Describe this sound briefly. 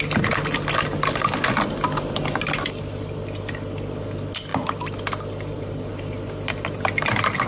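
Water sounds.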